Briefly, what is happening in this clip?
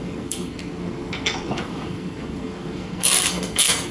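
Hand ratchet with an Allen socket clicking in short quick runs, with pauses between, as the handlebar clamp bolts are backed off.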